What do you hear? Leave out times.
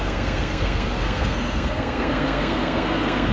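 Diesel engine of a heavily loaded Thaco Forland four-wheel-drive truck labouring uphill on a dirt track as the truck passes close by. The engine runs steadily under load, its note wavering slightly.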